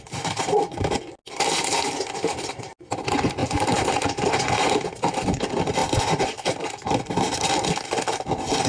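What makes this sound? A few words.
plastic wrappers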